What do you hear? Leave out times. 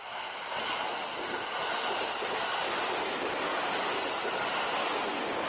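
A train running along the platform track.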